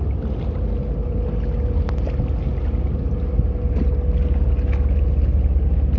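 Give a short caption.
Passenger catamaran's engines running with a steady low rumble and a steady whine as the boat pulls away from the quay.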